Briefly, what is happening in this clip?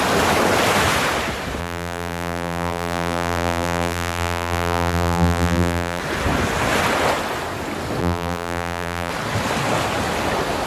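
Sea surf breaking on a sandy beach.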